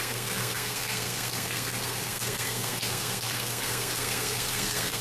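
Chicken leg pieces sizzling in hot oil in a pan on an induction cooktop, a steady hiss with scattered small crackles and pops. A steady low hum runs underneath.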